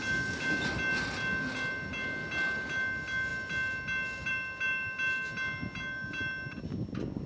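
Railroad grade-crossing warning bell ringing, a high repeated ding about twice a second that cuts off about six and a half seconds in. Under it is the low rumble of the last cars of a freight train rolling away over the rails.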